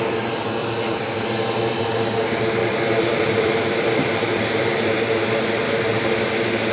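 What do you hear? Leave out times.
Steady whirring hum of an electric blower or fan at a soldering bench, running evenly with a faint constant drone in it.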